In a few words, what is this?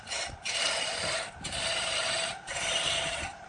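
wood lathe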